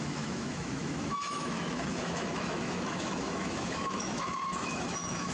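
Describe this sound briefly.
Cat 320D excavator's six-cylinder diesel engine running steadily under working load, with its hydraulics driving the boom and bucket.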